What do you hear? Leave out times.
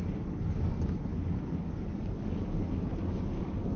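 Steady low rumble of road and engine noise from a moving car, heard from inside the car.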